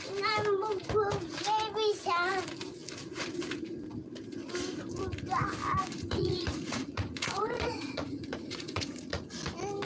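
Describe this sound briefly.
A toddler's voice babbling and calling out without clear words, with scattered sharp knocks.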